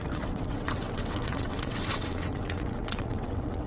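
Close-up chewing and wet mouth sounds of people eating burritos, with soft crinkles of the foil wrapping, as scattered small clicks over a steady low hum.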